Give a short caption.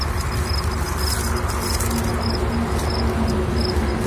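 An insect chirping in a steady run of evenly spaced, high-pitched pulses, over a low steady rumble.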